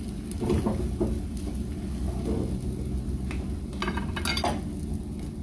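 Utensils knocking on a frying pan and kitchenware: a sharp click at the very start, a few light clinks about half a second in, and a quick run of taps a little before five seconds, over a faint sizzle from the egg and spinach torta in the pan.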